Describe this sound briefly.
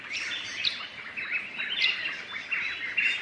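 Many birds chirping and calling over one another in a steady dawn-chorus-like clamour.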